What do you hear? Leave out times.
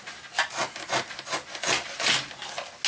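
Small cardboard box being opened by hand.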